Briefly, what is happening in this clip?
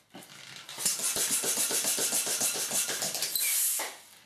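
Hand pump inflating a long red twisting balloon.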